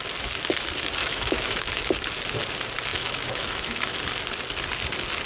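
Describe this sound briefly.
A metal spoon stirring cooked rice in a large aluminium pot, with scattered knocks and scrapes against the pot's side over a steady background hiss.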